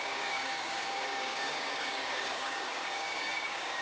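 Diesel engines of a HOT7000 series diesel express train running steadily as the train rolls slowly along the platform, a continuous mechanical noise with no clanks or horn.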